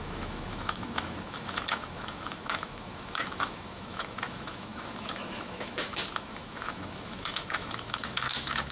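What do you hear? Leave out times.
Irregular light clicks and small scrapes of a tool and the ignition stick coil against the magnesium cylinder head cover of a 2005 BMW R1200GS as the coil is eased out of the spark plug well.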